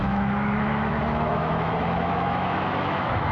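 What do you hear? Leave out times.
2016 Porsche Cayman GT4's 3.8-litre flat-six engine revving hard through the gears.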